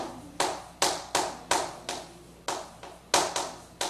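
Chalk tapping on a chalkboard while writing, a sharp tap at each stroke, about ten in four seconds, each fading away quickly.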